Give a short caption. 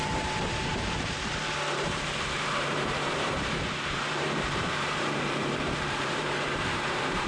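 Motorboat engine running steadily under way, with wind buffeting the microphone and water rushing past the hull.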